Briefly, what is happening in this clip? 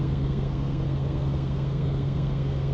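Helicopter in steady flight: the constant loud drone of its engine and rotors, with a strong, deep, unchanging hum.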